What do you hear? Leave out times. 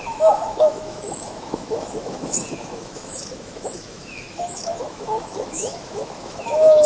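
Several birds calling.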